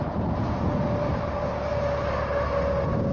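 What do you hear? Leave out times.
Highway traffic: a semi truck driving past on the interstate, a steady hum that slides slowly lower in pitch over a low road rumble.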